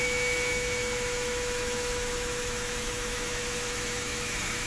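Kress 800 FME router spindle running at speed: a steady whine over a faint hiss.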